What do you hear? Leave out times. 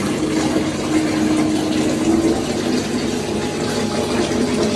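Steady running water, an even rush, with faint low held tones coming and going over it.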